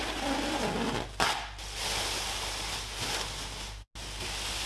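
Taped plastic masking film being pulled off its roll and spread out, in several long tearing, crinkling pulls of the tape and sheeting. The sound cuts out for an instant near the end.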